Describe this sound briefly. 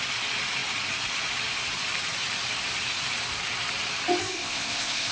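Marinated chicken fillets frying in hot oil in a pan, giving a steady sizzle.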